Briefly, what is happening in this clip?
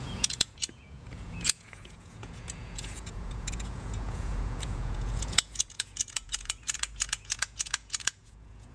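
Ratcheting pipe cutter clicking as it is squeezed shut through a plastic geothermal loop pipe.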